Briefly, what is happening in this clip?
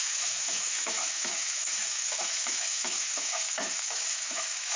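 Green chillies, ginger and garlic sizzling in hot oil in a nonstick wok, stirred with a wooden spatula that taps and scrapes against the pan.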